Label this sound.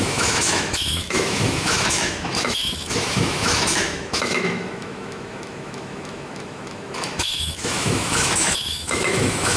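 welding machine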